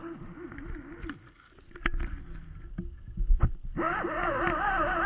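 Underwater sound picked up through a GoPro's waterproof housing as it is hauled up on a fishing line past kelp. There are a few sharp knocks against the weed, then a louder, wavering whine sets in about three and a half seconds in and holds on.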